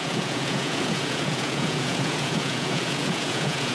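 Heavy rain falling steadily on a car's roof and windshield, heard from inside the car.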